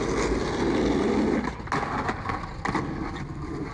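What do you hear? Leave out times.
Skateboard wheels rolling on asphalt with a steady rumble.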